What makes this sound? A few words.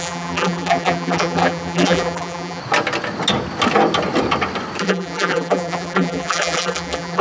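mower safety cable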